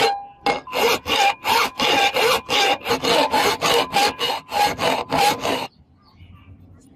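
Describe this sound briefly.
Quick scraping strokes of abrasive on a steel blade.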